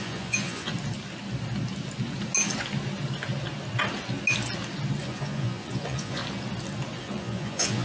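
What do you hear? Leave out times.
A metal fork clinking against a bowl as pasta salad is scooped up: about nine sharp, separate clinks.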